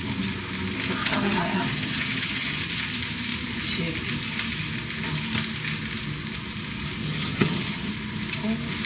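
Chef's knife slicing through a tomato on a plastic cutting board, with a sharp knock of the blade on the board about seven and a half seconds in, over a steady hiss.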